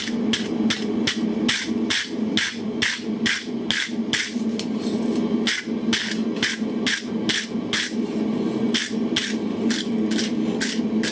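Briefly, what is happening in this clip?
Blacksmith's hammer striking on the anvil.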